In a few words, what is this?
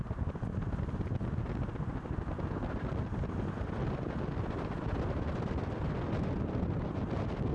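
wind noise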